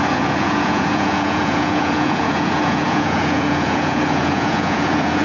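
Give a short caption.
Heavy diesel engine of earthmoving machinery running steadily under load, with a steady droning tone over dense mechanical noise.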